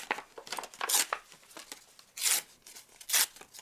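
Hands handling crinkly material at a work table: a few short rustling, tearing-like sounds, roughly a second apart.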